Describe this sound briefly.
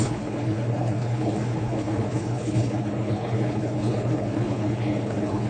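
Steady electric motor hum, even and unchanging, with faint scattered snaps and rustles of leafy greens being picked off their stems by hand.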